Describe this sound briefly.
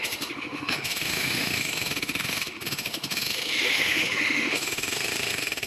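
Corded electric demolition hammer chiselling into asphalt: rapid hammering in long runs broken by a few short pauses.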